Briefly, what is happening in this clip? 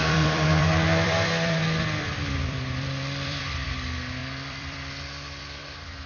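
Snowmobile engine running as it passes close and pulls away.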